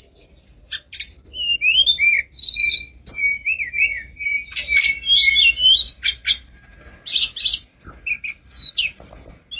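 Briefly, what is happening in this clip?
Caged blue flycatcher (tledekan gunung) singing non-stop: a long, varied run of fast high whistles, trills and chirps with hardly a pause.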